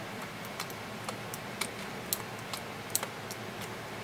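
Light, irregular metal clicks of a latch tool working loops on a knitting machine's latch needles, the tool tip tapping the needles as the latches flick open and shut.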